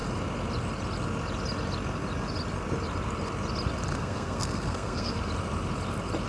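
A parked vehicle's engine left idling, a steady low hum with no change in pitch or level.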